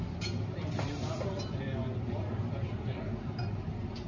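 Busy café ambience behind the espresso bar: steady customer chatter over a low machine hum, with clinks of cups and metal milk jugs. A short steam hiss comes about a second in.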